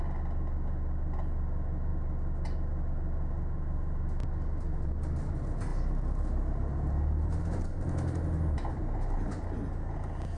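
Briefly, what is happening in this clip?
Inside a moving city bus: the engine's steady low drone with frequent small rattles and clicks from the bodywork.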